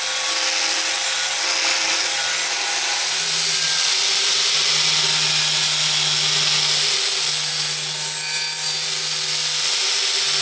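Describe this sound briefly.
Angle grinder running with its abrasive disc pressed against a rusty steel kitchen knife blade, grinding off the rust: a steady motor whine under a harsh, even grinding hiss.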